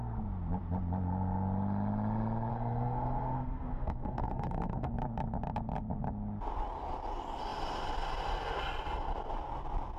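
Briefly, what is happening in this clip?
BMW S55 twin-turbo inline-six with resonated equal-length midpipes accelerating hard, its pitch rising.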